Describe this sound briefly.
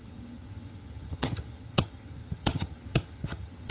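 Pen on paper during handwriting: a dozen or so irregular faint clicks and taps as the pen tip strikes and lifts from the page.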